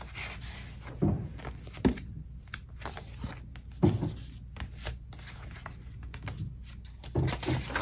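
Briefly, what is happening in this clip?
Paper pages of a thick handmade junk journal being turned and handled, rustling, with a few thumps as pages and flaps are laid down.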